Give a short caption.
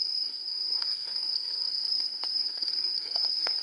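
Crickets trilling in one steady, unbroken high-pitched chorus, with light scattered clicks over it.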